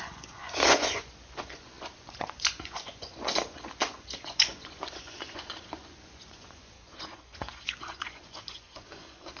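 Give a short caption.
Close-miked eating of noodle soup: wet chewing and slurps of noodles and broth.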